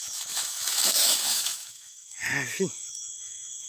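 Dry leaf litter and twigs rustle and crackle for about a second as a young southern tamandua is handled on the forest floor, loudest just over a second in. Steady insect chirping continues behind.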